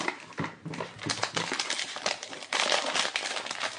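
A foil blind-box bag crinkling as it is pulled out of its cardboard box and handled, with many quick crackles throughout.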